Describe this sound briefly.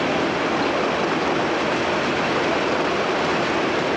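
A Class 37 diesel locomotive running at speed, heard from beside its cab window: a steady engine drone under rushing air and rail noise from the wheels.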